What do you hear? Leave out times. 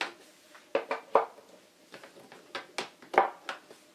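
18650 lithium-ion cells being pushed one by one into black plastic cell holder grids: a run of irregular sharp clicks and taps as the metal cans knock against the plastic and against each other.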